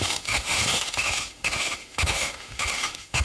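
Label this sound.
digging spade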